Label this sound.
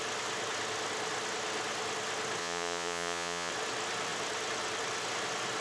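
car engine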